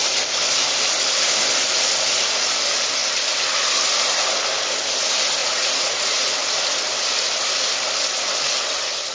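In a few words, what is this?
boiling caramel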